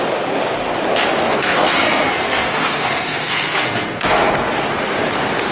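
Skateboard wheels rolling on wooden ramps, with a light knock about one and a half seconds in and a louder board thud about four seconds in.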